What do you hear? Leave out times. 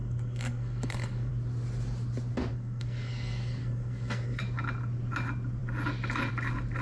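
Light clicks and metal clinks as a large brass nut and hydraulic cylinder piston parts are handled.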